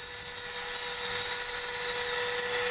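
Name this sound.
CNC router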